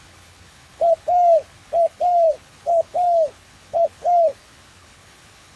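Spotted dove cooing: four phrases about a second apart, each a short coo followed by a longer coo that falls away at its end.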